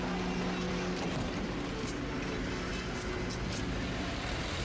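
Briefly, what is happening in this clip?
Truck engine idling, a steady low hum.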